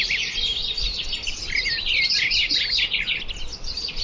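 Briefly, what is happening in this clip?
Many small birds chirping and twittering together in a dense, continuous chorus that swells and dips with brief lulls.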